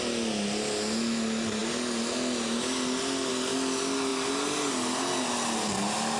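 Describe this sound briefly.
Modified super stock pulling tractor engine at full throttle hauling a weight-transfer sled. It revs up at the launch.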